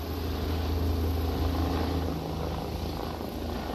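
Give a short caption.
Helicopter flying overhead: steady rotor and engine noise with a deep low throb.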